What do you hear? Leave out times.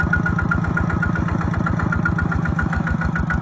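Kubota two-wheel walking tractor's single-cylinder diesel engine running steadily with a rapid, even thumping.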